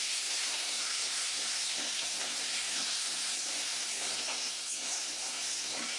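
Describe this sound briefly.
Ginger paste sizzling in hot oil in a kadai, with a metal spatula stirring and scraping through it. The sizzle is loud and steady.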